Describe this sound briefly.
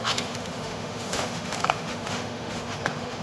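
A hand rummaging through romaine lettuce in a plastic clamshell salad container: scattered light rustles and small plastic crinkles over a steady low hum.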